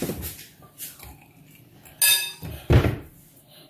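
Metal spoon clinking against a glass mixing bowl while flour is stirred into a wet marinade: one sharp, ringing clink about two seconds in, then a duller knock, with soft stirring sounds between.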